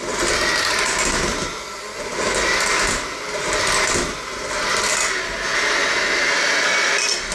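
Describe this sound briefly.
Electric hand mixer running with its dough hooks in a stainless steel bowl, kneading a flour dough.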